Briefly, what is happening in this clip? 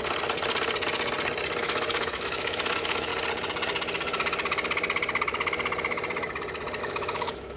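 Scroll saw running, its fine blade cutting through a thin wooden jigsaw-puzzle blank with a fast, even run of blade strokes.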